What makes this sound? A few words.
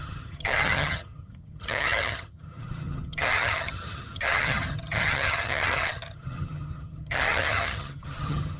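chainsaw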